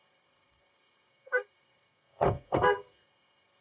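Car horn chirping as a car is locked with its key fob: one faint short beep, then two louder short beeps in quick succession near the end.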